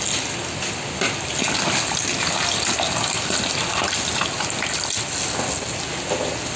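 A thin stream of tap water running into a plastic bowl of cut baby corn, with scattered small knocks as a hand washes the pieces.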